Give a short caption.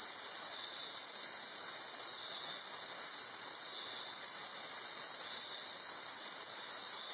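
Loud, steady, high-pitched buzzing drone of a dense night insect chorus.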